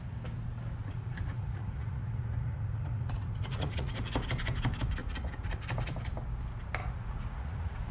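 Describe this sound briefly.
Plastic scraper rubbing and scraping on a car's roof panel to pry off a dent-puller glue tab softened with glue remover.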